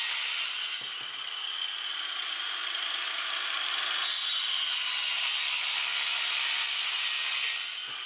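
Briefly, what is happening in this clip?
Angle grinder fitted with a toothed circular-saw blade, running at speed and cutting through a wooden board. A steady high whine with the rasp of the teeth in the wood grows harsher over several stretches.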